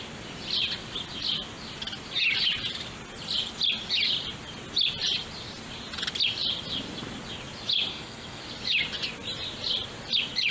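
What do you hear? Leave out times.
Small birds chirping.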